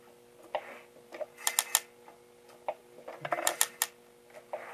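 Sharp metallic clicks of a single-stage bandsaw tooth setter as its lever handle is worked, indexing along a sawmill band blade and setting the teeth. The clicks come in small groups with short pauses between.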